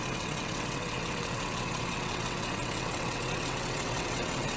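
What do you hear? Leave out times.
Caterpillar 3126 inline-six turbo diesel of a 2003 Sterling LT7501 dump truck idling steadily.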